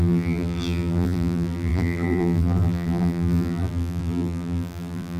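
Long-haired tabby cat purring softly while being stroked, a low steady rumble, with a couple of faint ticks partway through.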